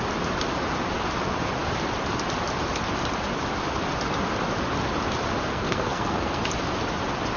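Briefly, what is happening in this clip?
Steady heavy rain pattering on a window pane, with fine drop ticks throughout.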